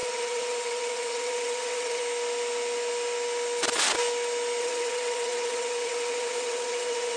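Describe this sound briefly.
Metal lathe running with a steady mid-pitched hum while a boring bar cuts inside a spinning brass part.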